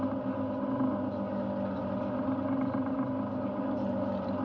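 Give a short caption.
Boat's Yamaha outboard engine running steadily, an even drone.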